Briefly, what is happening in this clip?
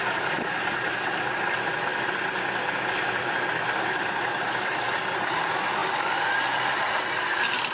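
Detroit Diesel 12.7 L inline-six diesel in a Freightliner FLD tractor idling steadily.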